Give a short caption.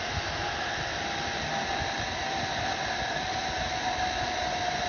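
Zip-line trolley pulleys running along the steel cable with a steady whine that slowly falls in pitch, over a hiss of rushing air and wind buffeting the microphone.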